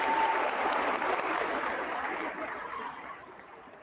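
A small audience clapping in a gymnasium, the applause dying away about three seconds in.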